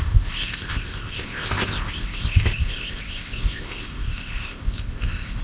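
Small birds chirping repeatedly in short calls, over a low rumble on the microphone.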